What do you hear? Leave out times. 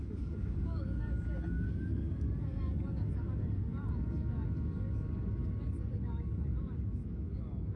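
Cabin sound of a Boeing 737-800 taxiing: the CFM56 engines and the rolling airframe make a steady low rumble.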